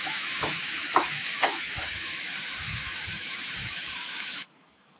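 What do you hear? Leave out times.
Sliced bitter gourd and onions sizzling in hot oil in a wok while a wooden spatula stirs and scrapes them.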